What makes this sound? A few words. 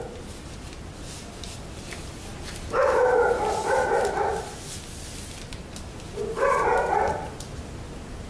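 dog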